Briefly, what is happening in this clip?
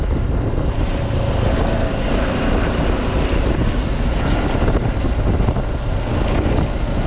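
BMW G 310 GS motorcycle under way, its single-cylinder engine running steadily beneath heavy wind noise on the microphone.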